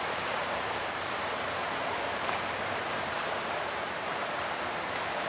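Fountain water splashing, a steady even rush of falling spray with no breaks.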